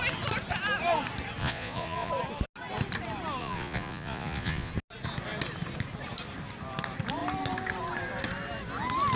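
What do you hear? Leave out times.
Voices of people at a beach volleyball game.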